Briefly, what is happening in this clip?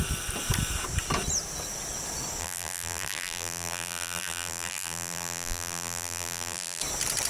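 Camera shutters firing in rapid bursts of clicks, on and off, with short gaps between bursts.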